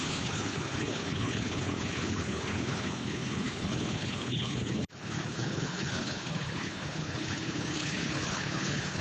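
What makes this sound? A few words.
motor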